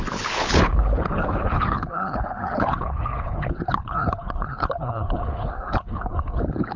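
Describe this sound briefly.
Water splashing and sloshing around stand-up paddle boards on a river, with wind buffeting the microphone.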